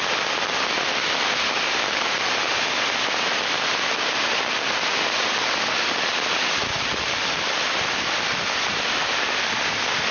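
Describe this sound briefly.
Heavy rain falling in a steady, dense hiss, with traffic on the wet road.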